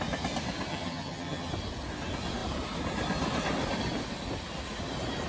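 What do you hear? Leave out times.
Freight cars of a passing train rolling by close: a steady loud rumble of steel wheels with clickety-clack over the rail joints.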